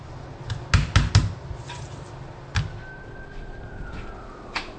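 Light taps and knocks of kitchen handling: three quick ones about a second in, then single knocks near the three-second mark and near the end, over a faint steady hum.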